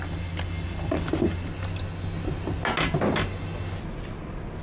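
Metal ladle knocking and scraping against a large stainless steel basin while stirring a thick red chili mixture, with a quick cluster of sharp clinks about two and a half seconds in. A low steady hum runs underneath.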